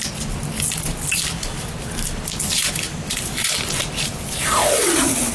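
Protective covering being picked at and peeled off a block of acrylic (Perspex): irregular crackling, tearing and crinkling as the stubborn sheet comes away, with a longer ripping rush near the end.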